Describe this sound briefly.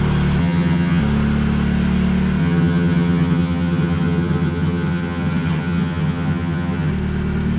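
Satoh S-550G tractor's four-cylinder gasoline engine running steadily just after being started again, its speed wavering slightly. The engine has been brought back to life after sitting forgotten.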